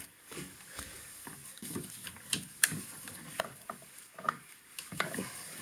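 Irregular clicks, small knocks and rubbing from a gloved hand working at the metal carburettor linkage of a Yamaha 30 outboard motor, trying to unhook a rod from it.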